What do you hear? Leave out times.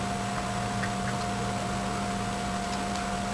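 Steady room noise with a constant electrical hum, broken by a few faint, irregular small clicks.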